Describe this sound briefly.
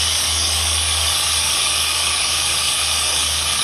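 Cordless drill boring a small bit into the broken threaded stem stuck inside a tuba piston.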